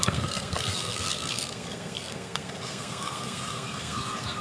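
Pioneer Fiery XB 7000 spinning reel being cranked to retrieve line, a steady whirring that pauses for about a second and a half in the middle, with a few sharp clicks from handling the rod in the first second and a half and low wind rumble underneath.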